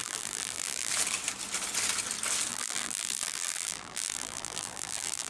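Aluminium foil crinkling and crackling as hands fold and press it around a rainbow trout, with a brief lull about three and a half seconds in.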